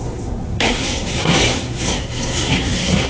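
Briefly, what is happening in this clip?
Grill brush scrubbing the hot, oil-sprayed cooking grate of a Weber charcoal kettle.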